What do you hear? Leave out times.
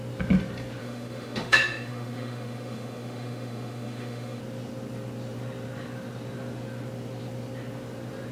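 A spatula knocking against a mixing bowl while thick marshmallow-frosting cream is scraped out onto a cake. There is a dull knock.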